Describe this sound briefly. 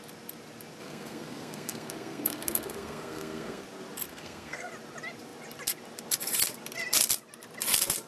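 Metal tools and hardware clinking and clattering during wheel spacer replacement, in irregular clusters of sharp clicks.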